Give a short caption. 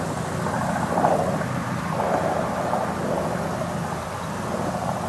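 Junkers Ju 52/3m trimotor in flight: a faint, steady low drone of its three radial engines and propellers, with a wavering rushing noise over it that swells and fades.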